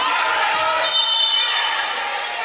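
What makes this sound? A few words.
volleyball match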